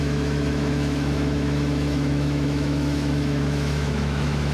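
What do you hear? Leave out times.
Outboard motor of a small boat running steadily under way, a constant drone whose pitch wavers slightly now and then.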